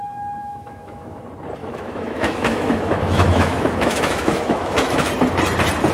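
A train running on track, its wheels clattering over rail joints in repeated clacks that grow louder from about two seconds in. At the start a pitched horn tone fades out.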